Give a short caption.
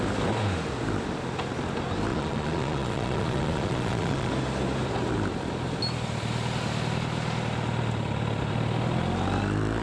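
Vehicle engine running steadily over a constant rush of road and wind noise.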